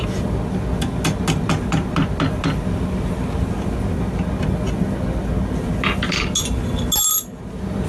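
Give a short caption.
Metal-on-metal clinks and taps as hand tools work a red-hot 6 mm mild steel rod held in a vise, including a quick run of about six taps, over a steady low hum.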